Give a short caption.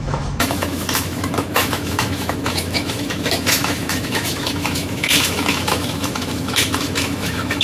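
Irregular light clicks, taps and rustles of cardboard macaron boxes and a paper insert being handled, folded and set down on a countertop.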